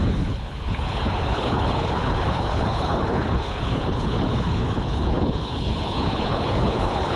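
Small surf breaking and washing up a sandy beach, with wind buffeting the microphone.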